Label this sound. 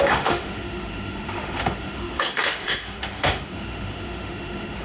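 pan and plate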